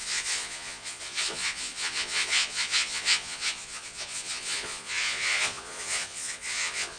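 A rag scrubbing over the oily, sawdust-caked metal casting of a shaper's cross-rail in quick back-and-forth strokes, about four or five a second, wiping off grease and muck.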